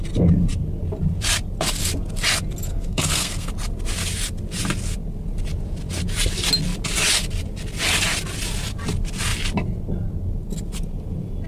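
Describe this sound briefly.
Soft, irregular rustling and scraping of a stack of cooked wheat rotis being handled on a steel plate, over a faint steady low hum.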